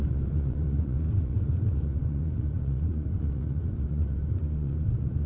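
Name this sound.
jet engine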